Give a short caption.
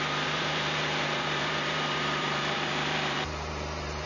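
Wood-Mizer LT40 hydraulic portable sawmill's engine running steadily.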